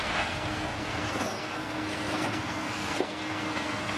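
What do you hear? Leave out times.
A long-reach demolition excavator running, its engine and hydraulics giving a steady hum as it works its grab at a brick wall, mixed with passing road traffic. A few short knocks come through here and there.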